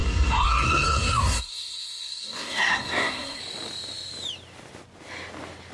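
A woman's high scream rises over a low rumbling drone, and both cut off abruptly about one and a half seconds in. A thin, high ringing tone then holds for about three seconds and slides downward. A short gasp comes about two and a half seconds in as she wakes.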